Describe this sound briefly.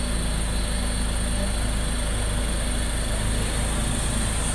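Mini Cooper S's turbocharged four-cylinder engine idling steadily, a low, even hum.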